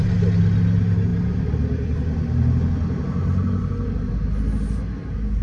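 Low, steady rumble of a motor vehicle engine running, fading slightly toward the end.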